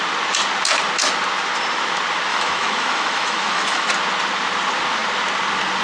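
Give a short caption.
Sharp plastic clicks and knocks from hands working parts of an Epson ink-tank printer's carriage frame.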